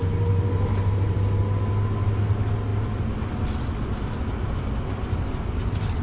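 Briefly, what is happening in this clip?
Scania OmniLink city bus running, a steady low drone throughout.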